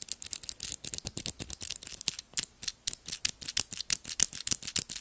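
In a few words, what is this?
light wand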